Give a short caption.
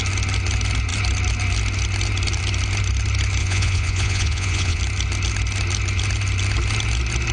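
Open-header V8 drag racing engine idling steadily, heard from on board the car.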